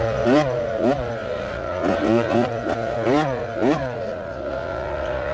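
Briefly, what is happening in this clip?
Kids' motocross bike engine revving up and down over and over, its pitch rising and falling quickly as the throttle is worked, with brief knocks and clatters mixed in.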